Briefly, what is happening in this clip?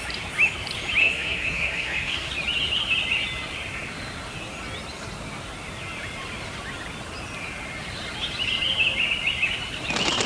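Small birds chirping.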